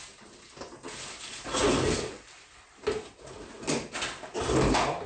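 A folding electric bicycle, a Qicycle EF1 Plus, is lifted out of its cardboard shipping box, knocking and scraping against the cardboard. A series of irregular knocks and rustles comes, the loudest about one and a half seconds in and near the end.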